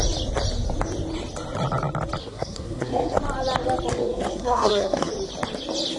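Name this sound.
birds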